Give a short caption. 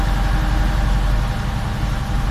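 Diesel engine of a Jelcz 043 bus running while the bus drives, heard from inside the cabin.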